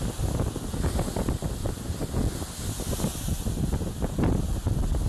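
Heavy surf surging into a rocky sea inlet, with white water pouring back off the rock ledges. Strong wind buffets the microphone throughout.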